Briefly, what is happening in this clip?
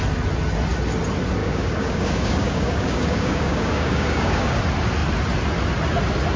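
Boeing 737 cabin on the landing roll.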